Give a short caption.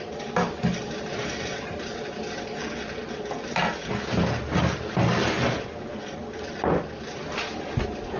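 A metal ladle clinking and scraping against a ceramic bowl and a stainless steel pot while thick purée is served.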